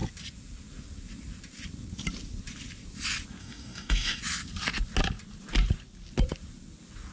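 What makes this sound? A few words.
hatchet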